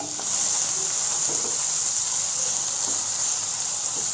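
Raw chopped onion and cumin seeds sizzling in hot oil in a frying pan: a steady high hiss that grows a little louder about half a second in and cuts off abruptly near the end.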